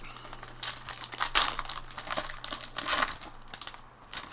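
Silver foil wrapper of a trading-card pack being torn open and crinkled by hand. The rustling is busiest through the middle and thins out near the end.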